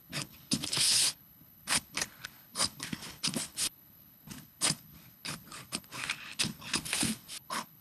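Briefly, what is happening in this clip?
Large steel shears snipping through brown kraft paper in a long run of short cuts, in clusters with brief pauses, with the paper rustling as it is handled.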